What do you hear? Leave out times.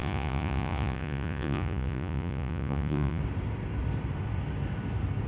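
A handheld gas torch hisses steadily on the glass over the constant low roar of the glassblowing shop's glory hole burner.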